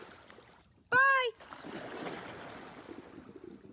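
Swimming pool water churning and settling after someone jumps in, with a short loud yell about a second in that rises and then falls in pitch, followed by continued splashing and sloshing of the water.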